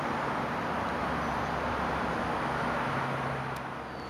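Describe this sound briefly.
Baltimore Metro Subway train running into a surface station and slowing to a stop at the platform: a steady rumble of wheels and traction motors.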